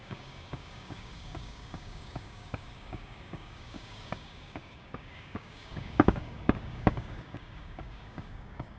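Footsteps on pavement, about two or three a second, over low city street noise, with a few louder, sharper steps about six and a half seconds in.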